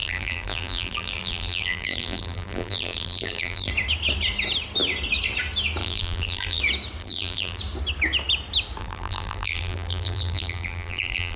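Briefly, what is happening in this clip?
A group of young chicks and ducklings peeping constantly, many short, high chirps overlapping in quick succession, over a low steady hum.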